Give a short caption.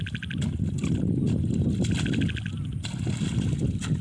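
Hoe working wet mud and water in a flooded rice paddy, with uneven splashing and squelching and scattered sharp knocks.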